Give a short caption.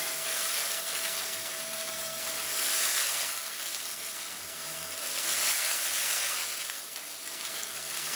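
Shark stick vacuum running on a shag rug and sucking up small rocks.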